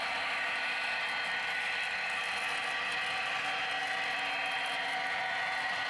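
HO scale model trains on the layout making a steady mechanical whirring hum, with several high, even tones held throughout.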